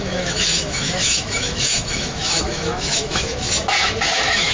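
Butcher's cleaver scraping and cutting on a wooden log chopping block in short, irregular strokes about two a second, with a longer, louder scrape about four seconds in.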